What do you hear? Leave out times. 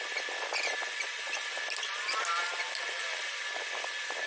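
Soft, scattered eating sounds: fingers mixing rice and curry on plates, with small mouth clicks and smacks while chewing. A faint steady high whine runs underneath.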